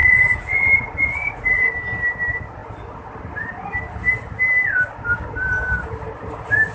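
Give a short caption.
A person whistling a slow tune: four phrases of clear, held notes stepping up and down, with gaps between them. Faint rustling of fabric being handled underneath.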